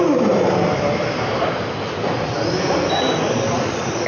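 RC cars racing on an indoor track, their motors whining and shifting in pitch as they pass, with one clear falling whine about half a second in.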